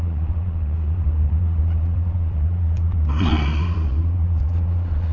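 A person sighing: one short breathy exhale, falling in pitch, about three seconds in, over a steady low rumble.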